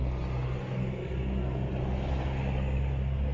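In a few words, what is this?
car engine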